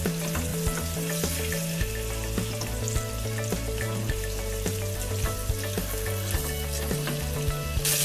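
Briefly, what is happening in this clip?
Flour-dusted chicken pieces frying in oil in a square frying pan, with a steady sizzle.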